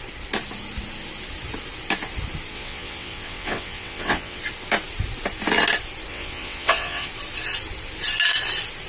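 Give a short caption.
Cats playing on a hard floor.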